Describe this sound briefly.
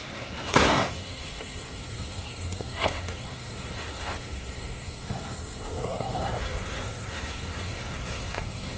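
A blade chopping through sunflower stalks.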